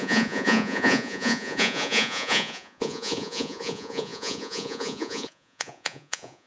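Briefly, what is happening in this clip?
Hand filing or rasping.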